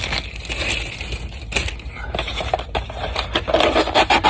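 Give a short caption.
Hands tearing open a cardboard box of trading-card packs. Cardboard rips and packaging crinkles, with sharp snaps and clicks at irregular intervals throughout.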